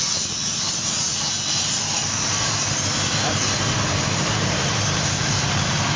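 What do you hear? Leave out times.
Steady running of heavy machinery, a constant low hum with mechanical noise over it and no change in pace.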